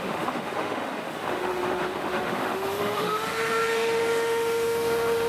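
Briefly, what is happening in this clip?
A special train running, with wheels clattering on the rails and wind noise as heard from an open coach window.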